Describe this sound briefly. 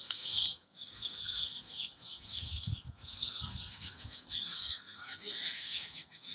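Pencil lead scratching on paper in quick shading strokes, with a few brief pauses.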